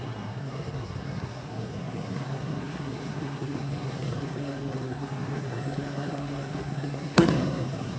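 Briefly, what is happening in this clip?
Steady low engine drone.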